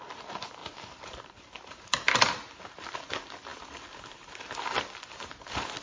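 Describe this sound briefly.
Scissors cutting into a plastic mailing bag.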